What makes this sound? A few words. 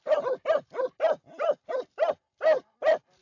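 dog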